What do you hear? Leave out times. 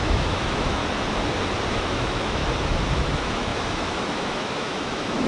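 Ocean surf: a steady wash of breaking waves, with irregular low gusts of wind on the microphone.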